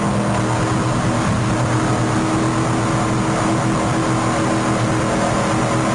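Off-road 4x4 truck engine running loud at steady revs, its pitch holding level throughout.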